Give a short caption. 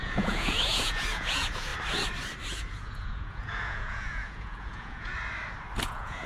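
Crows cawing repeatedly, over a low wind rumble on the microphone.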